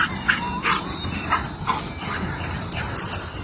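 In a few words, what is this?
dog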